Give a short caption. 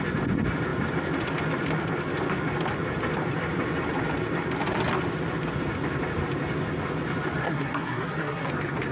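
Electric Jeep kit car driving slowly off-road: wind noise on the microphone and tyres on gravel, with scattered knocks over bumps.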